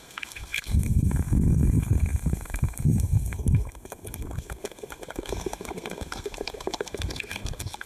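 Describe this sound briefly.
Baboon lip-smacking while grooming.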